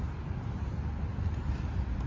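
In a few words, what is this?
cat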